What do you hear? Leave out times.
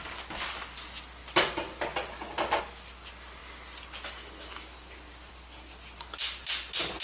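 Fingers pinching and scraping a dry spice mix out of a small ceramic bowl to sprinkle over raw chicken.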